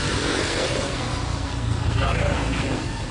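Street traffic noise: a steady rumble of motor vehicles on the road that swells a little about one and a half seconds in, with faint voices in the background.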